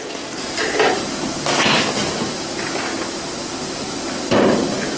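A heavy metal-cased electric fireplace insert being lifted and slid into a wall opening framed in wood: a sharp knock about one and a half seconds in, then two heavier bumps near the end as the case meets the framing.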